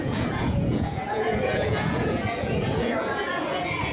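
Many people talking at once in a hall: a steady murmur of overlapping conversation with no single voice standing out.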